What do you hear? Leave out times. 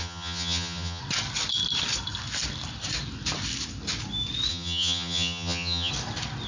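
Two cats play-fighting on a concrete floor.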